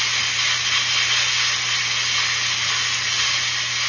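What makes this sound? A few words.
air compressor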